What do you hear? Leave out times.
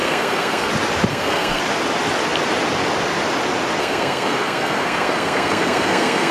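Steady rushing noise of wind and sea surf on the beach.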